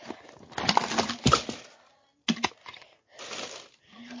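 Clear plastic toy tube and its packaging being handled and opened: irregular crackling, clicks and knocks of plastic, loudest about a second in.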